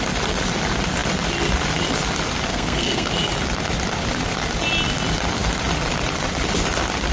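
Steady rain falling, an even hiss with no single sound standing out.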